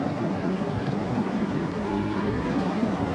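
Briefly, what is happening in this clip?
Wood chipper's Ford six-cylinder gas engine running steadily at working speed with the chipper drum turning.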